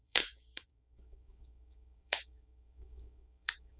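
Plastic catches of a Tecno Pova 2's back housing snapping loose as a plastic pry pick is worked along the seam between the back cover and the frame. There are four sharp clicks, the loudest about a third of a second in and just after two seconds, with smaller ones between.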